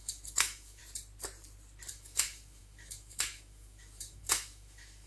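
A vegetable peeler scraping along a bar of milk chocolate, shaving off flakes: a string of short, faint scrapes, irregularly spaced, one or two a second.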